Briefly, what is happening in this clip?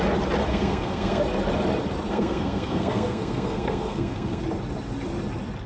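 Giraffe Tools wall-mounted pressure-washer hose reel paying out its hose: the drum turns with a steady rattling rumble as the hose is drawn through the guide.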